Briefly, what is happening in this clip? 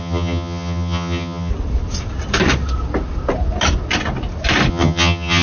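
Scattered clicks and knocks of hand work on a plastic front lip spoiler and its fasteners under a Mazda Miata's nose.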